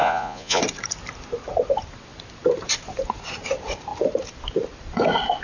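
Hands working tangled fishing line and a feathered lure off a small landed zander: scattered soft rustles, scrapes and small clicks, the loudest right at the start.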